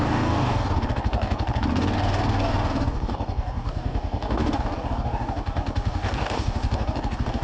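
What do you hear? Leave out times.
Kawasaki KLR650 single-cylinder engine running at low speed on rough trail.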